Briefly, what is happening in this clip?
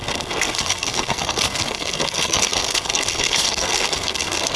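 Titus FTM mountain bike rolling fast over a grassy forest trail, picked up by an action camera mounted on the bike: a steady rushing noise of tyres and air, with louder rattles and knocks now and then as the bike goes over bumps.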